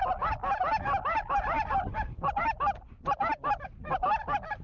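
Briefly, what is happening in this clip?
Goose calls blown in a fast, continuous string of loud honks and clucks, several overlapping, to bring in passing geese.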